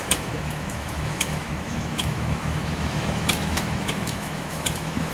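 People eating grilled fish with their hands: scattered sharp clicks and smacks, about eight in all, over a steady low hum.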